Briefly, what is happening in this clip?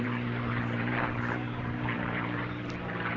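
Liquid-cooled V-12 engine and propeller of a World War II fighter making a display pass.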